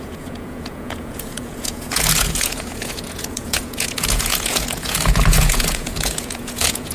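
Small plastic bags of press-on nail tips crinkling and rustling as they are handled and sorted, with scattered light clicks, starting about two seconds in.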